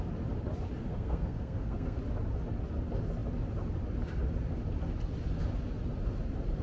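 Steady low rumble of a descending metro escalator and the station around it, with a few faint clicks.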